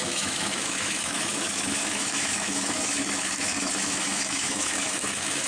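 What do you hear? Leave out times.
Tap water pouring in a steady stream into a plastic bucket, splashing over a smartwatch held under the stream.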